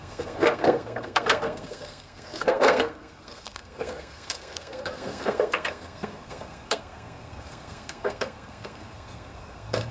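Handling noises on a riding mower's plastic hood and frame: a few scraping rustles, the loudest about two and a half seconds in, then several sharp separate clicks and knocks.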